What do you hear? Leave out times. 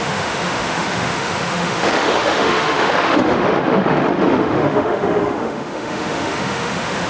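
Thunderstorm with heavy rain and rolling thunder.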